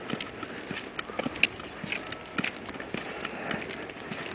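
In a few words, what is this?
taps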